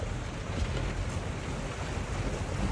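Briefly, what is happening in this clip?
Four-wheel drive wading through a shallow river ford: water splashing and rushing against the tyres and bodywork over the low engine drone.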